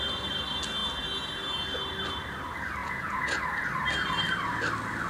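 A warbling tone repeating in quick sweeps, several a second, growing louder about halfway through, with scattered soft clicks.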